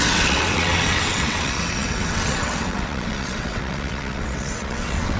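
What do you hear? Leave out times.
Steady engine and road rumble inside a moving car's cabin, with the noise of busy traffic outside.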